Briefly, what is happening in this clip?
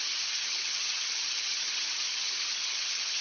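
Loud, steady hiss of coolant spraying inside the enclosure of a Brother Speedio M300X3 5-axis machining center while it mills a part.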